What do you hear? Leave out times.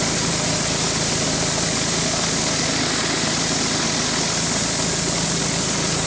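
Engine-driven pressure washer running steadily under load, with the hiss of a spinning surface cleaner blasting water onto concrete.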